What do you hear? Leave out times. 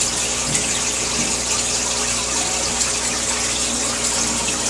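Aquarium filter and air bubbles churning the water surface, a steady bubbling and splashing with a low steady hum underneath.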